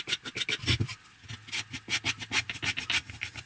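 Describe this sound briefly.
Wooden parts and hand tools being handled on a wooden workbench.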